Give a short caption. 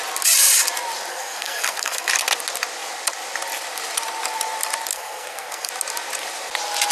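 Hand tools and parts being handled while work starts in a truck's engine bay: scattered clicks and scrapes.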